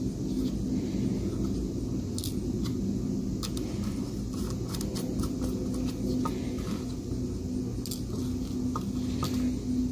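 A few faint, sharp clicks and some rubbing as a plastic Dogwatch fence receiver and its prong plate are pressed onto a dog collar by hand, over a steady low hum.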